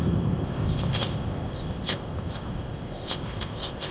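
Knife blade scraping around the rim of set palm jaggery in a coconut-shell mould, scoring it loose from the shell: faint, irregular short scrapes.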